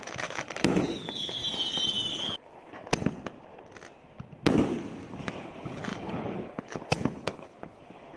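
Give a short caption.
60-gram canister fireworks shells fired one after another from a mortar tube: repeated launch thumps and loud bangs as the shells break overhead.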